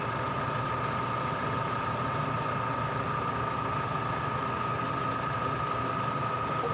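Steady hum of a small electric motor with a high, even whine, under a high hiss that cuts off about two and a half seconds in; a faint click near the end.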